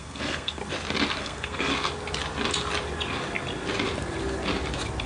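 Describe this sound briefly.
Close-miked chewing and crunching of crisp fortune cookies: irregular crunches, small crackles and mouth clicks.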